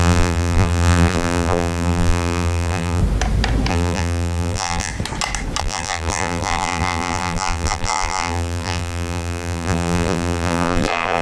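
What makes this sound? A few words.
oil can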